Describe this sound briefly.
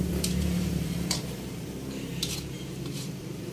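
A metal spoon scraping and clinking against a wok as squid simmering in its own liquid is stirred, with about five sharp clinks. Under it runs a steady low rumble.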